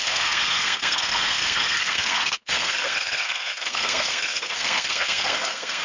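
Loud hiss of a compressed-air blow gun blasting grass clippings and debris out from under a lawn mower deck, with a momentary pause about two and a half seconds in.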